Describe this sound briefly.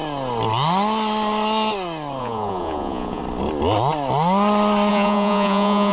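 Two-stroke chainsaw revving up and down.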